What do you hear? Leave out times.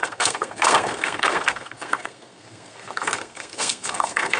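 Bamboo being split with a knife and the split strips handled: a dense run of cracking and clattering wood.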